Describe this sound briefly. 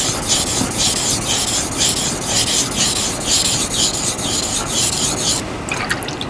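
Steel blade of a 210 mm Hatsukokoro gyuto being stroked rapidly back and forth on a wet 3000-grit whetstone: a steady scraping rasp in three long runs with short pauses between them, and a few light clicks in the pauses.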